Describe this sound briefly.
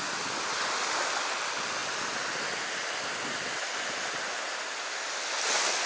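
Ocean surf: a steady wash of waves on the shore, with louder breakers several times.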